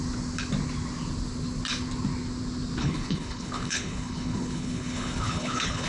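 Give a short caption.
Steady outdoor background noise with a constant low hum, and a scattering of sharp, irregular ticks, about seven of them.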